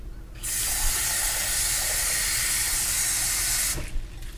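Kitchen faucet running, water pouring onto quinoa to rinse it. The flow starts about half a second in and stops about four seconds in.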